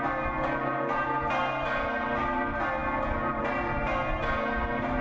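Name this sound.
church bells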